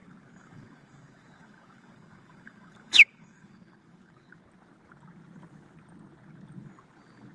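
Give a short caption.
Water trickling and gurgling faintly and steadily into a pond.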